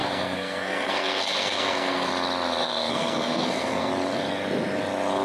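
Case IH Puma tractor's six-cylinder diesel engine running hard under load as it pulls a weight-transfer sled, a loud, steady engine note.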